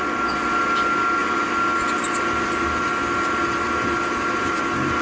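Milling machine spindle running with a steady whine as a 3/16-inch two-flute end mill cuts into an aluminum hub adapter. The cut suggests to the machinist that a bit of broken tap may still be in the hole.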